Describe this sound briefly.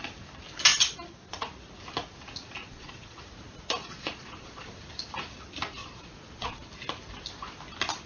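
Metal spoon clicking and scraping against a plastic bowl in quick, irregular taps while stirring glue and contact lens solution into slime. The mixture is thickening but has not yet come away from the sides of the bowl.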